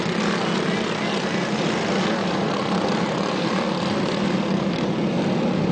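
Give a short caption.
A pack of dirt-track racing karts with Briggs & Stratton Animal single-cylinder four-stroke engines, running together in a steady, unbroken drone.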